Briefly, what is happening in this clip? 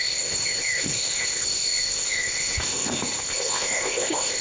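Night insect chorus.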